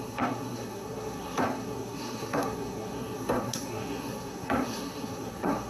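Lever arm of a 1940 Dodge lever arm shock absorber being pumped by hand to bleed air out of the fresh fluid: a sharp clack at each stroke, about one a second, seven in all.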